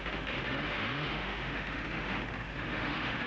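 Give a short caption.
Racing car engine heard from on board, accelerating hard, its pitch rising in repeated sweeps and dropping back at each gear change.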